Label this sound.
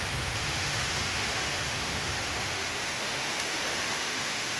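rain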